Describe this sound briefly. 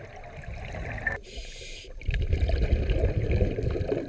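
Scuba divers breathing on their regulators underwater.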